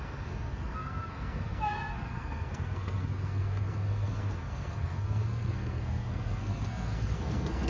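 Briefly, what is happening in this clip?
Open-top tour bus engine and road traffic rumbling steadily, heard from the upper deck.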